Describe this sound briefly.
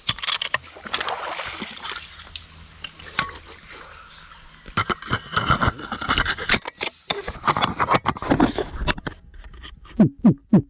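Close handling noise on an action camera in its waterproof housing: rubbing, clicks and knocks.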